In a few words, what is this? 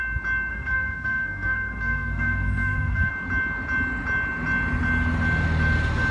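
crossing bell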